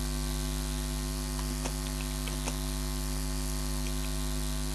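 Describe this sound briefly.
Steady electrical mains hum.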